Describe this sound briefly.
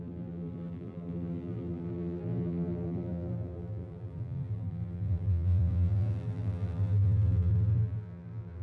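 Sports and muscle car engines passing one after another.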